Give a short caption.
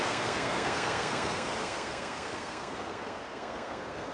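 Ocean surf washing onto the shore.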